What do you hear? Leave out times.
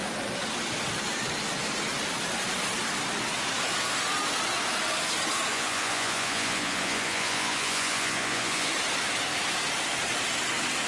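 Steady city road traffic: cars and trucks passing through a wide intersection, a constant rush of tyre and engine noise.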